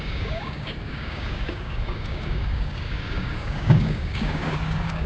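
Wind buffeting the microphone and water lapping against a boat's fibreglass hull. There is a single knock about four seconds in, then a steady low hum.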